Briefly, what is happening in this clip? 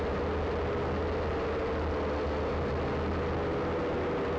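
WLtoys V222 quadcopter's small electric motors and propellers whining steadily, heard from on board the quad, the pitch wavering a little as the throttle changes.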